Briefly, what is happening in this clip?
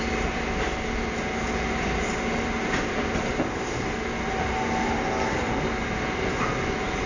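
Inside a Taiwan Railway EMU400 electric multiple unit under way.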